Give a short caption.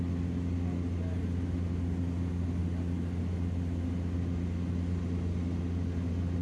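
Cabin noise of a Cessna Caravan in flight: its single PT6A turboprop engine and propeller make a steady, loud, low drone with several steady humming tones above it.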